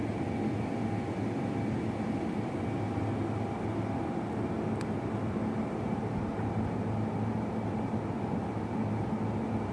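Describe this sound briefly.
Steady hum of factory machinery: a constant low drone with a thin high whine over it, holding level throughout, with two faint clicks.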